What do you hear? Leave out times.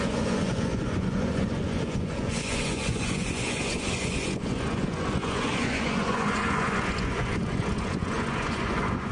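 Motorcycle on the move: steady rush of wind and road noise over the engine's hum.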